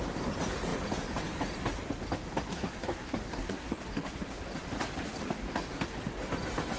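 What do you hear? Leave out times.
Freight train of tank cars and refrigerated boxcars rolling past close by: a steady rumble of steel wheels with rapid clicking as the wheels cross rail joints.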